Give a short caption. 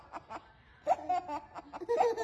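A baby laughing.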